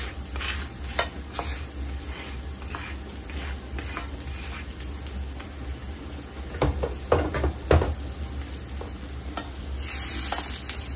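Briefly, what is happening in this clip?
Gözleme flatbread sizzling in an oiled frying pan while a wooden spatula spreads the oil over it, scraping and tapping against the bread and the pan.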